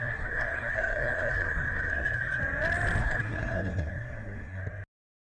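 Speedboat motor running at speed, heard from on board: a steady high whine over a rumble of water and hull noise, with lower tones rising and falling as the revs shift. The sound cuts off suddenly a little after four and a half seconds in.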